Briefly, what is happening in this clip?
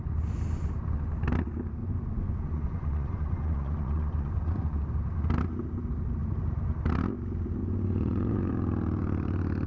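Honda Rebel 1100 DCT's parallel-twin engine running steadily under way.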